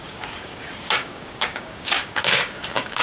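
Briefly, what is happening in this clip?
Handboard flat-ground tricks on a tabletop: repeated sharp clacks as the little skateboard's deck pops and its wheels slap down on the table, in irregular clusters of a few hits at a time.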